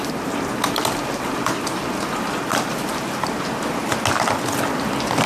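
A thin sheet of set stone-ground chocolate snapping and cracking as gloved hands break it apart, giving about ten sharp, irregular clicks, some in quick clusters of two or three.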